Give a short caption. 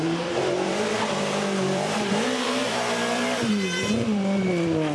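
Renault Clio Williams rally car's 2.0-litre four-cylinder engine driven hard at full throttle, its note climbing and dropping again and again as the car accelerates, lifts off and brakes through successive bends.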